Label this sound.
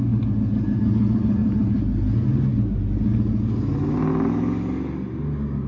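truck engine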